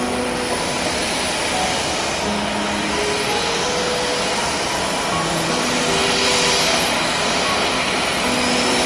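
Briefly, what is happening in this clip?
Airbus A380 jet engines running steadily at taxi power, a dense whine and rush, with the wet taxiway adding spray.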